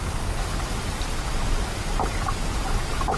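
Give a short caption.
Kayak paddling.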